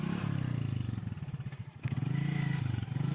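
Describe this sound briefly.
Small motorcycle engine running under load, revving up and down again and again as it is ridden slowly through deep mud ruts.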